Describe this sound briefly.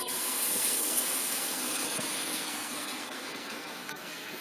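Double-deck TGV Lyria high-speed train rolling past as it pulls out of the station.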